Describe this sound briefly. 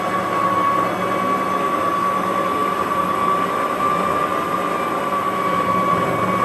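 Jaquet Droz Time Writer automaton's mechanism running as its pen writes out the time on a card.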